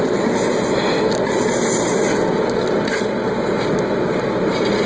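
Crankshaft of a rebuilt Mercury 60 hp two-stroke outboard block being turned by hand, with the piston sliding in its cylinder: a steady hiss with two faint clicks.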